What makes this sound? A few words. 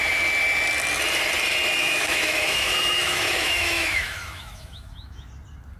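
hand mixer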